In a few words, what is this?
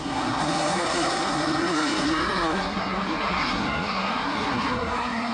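kart engine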